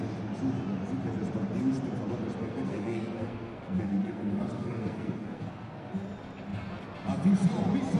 Sound effects > Human sounds and actions
#05:07 Segundo gol del Valencia (Hugo Duro; minuto 51 de partido) #08:14 Tercer gol del Valencia (Hugo Duro; minuto 53 de partido) #11:32 Cuarto gol del Valencia (Diego López; minuto 56 de partido) Second half of the match played by Valencia C.F. in Mestalla Stadium. It was a post Dana match, against Betis. Valencia won 4 to 2. Recorded using the Sony PCM M10 internal mics in Low Gain setting. With gain between 2 and 3. I still had to tweak the hottest parts with Izotope RX 11. ····················································· Segunda parte del partido del Valencia C.F. en el Mestalla. Partido post DANA, contra el Betis. Ganó el Valencia 4 a 2. Grabado con los micros internos de la Sony PCM M10 en configuración LOW Gain. Con la rosca entre el 2 y 3. Aún así he tenido que de clipar algún momento con el Izotope RX 11. Exportado en Protools a 16bits para poder subirlo aquí (limita a 1GB).